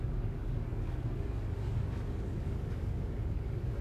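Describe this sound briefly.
Steady low drone of a car ferry's engines and machinery heard inside the ship, a hum with several held tones, and a few faint clicks now and then.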